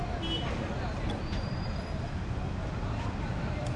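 Steady low rumble of city road traffic from the street beneath.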